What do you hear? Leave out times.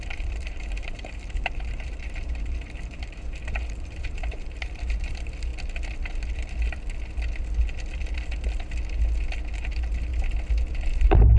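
Underwater hiss and fine crackling.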